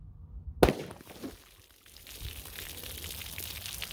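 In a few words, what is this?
gunshot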